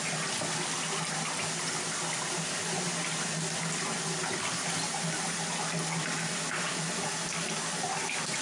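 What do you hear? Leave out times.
A thin stream of water trickling steadily from a cup onto a bathing African grey parrot and into a shallow plastic tub of water.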